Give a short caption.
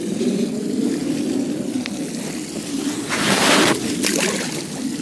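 Water sloshing.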